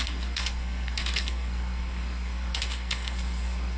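Typing on a computer keyboard: three short runs of quick keystrokes with pauses between them, over a steady low hum.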